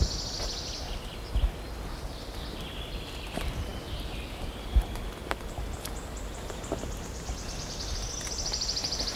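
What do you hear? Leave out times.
Forest birds calling.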